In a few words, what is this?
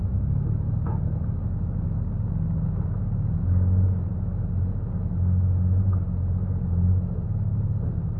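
car engine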